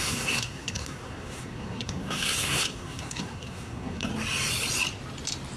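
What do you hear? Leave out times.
Steel broadhead blade, held in a roller sharpening guide, drawn across a 1200-grit sharpening plate.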